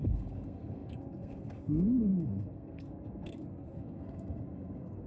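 Steady low hum inside a car cabin, with faint eating noises from plastic spoons, cups and chewing. A soft thump comes just under half a second in, and a short hummed 'mmm' rises and falls about two seconds in.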